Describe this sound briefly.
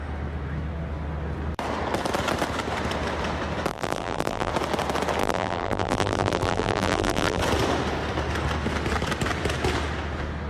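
Large fireworks display.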